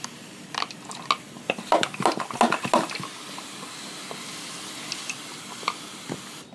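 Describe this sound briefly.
Hand-pump plastic mist sprayer spraying water into a glass terrarium.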